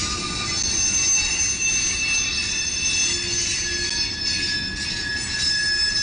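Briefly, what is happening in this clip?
Freight train of tank cars rolling past, its steel wheels squealing on the rail in several steady high tones over the low rumble of the wheels and cars.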